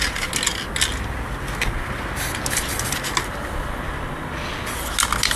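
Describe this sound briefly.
Aerosol spray paint work.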